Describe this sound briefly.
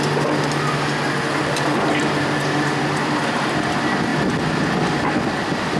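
Articulated electric street tram rolling slowly past at close range, with a steady low hum and the rolling noise of its wheels on the rails.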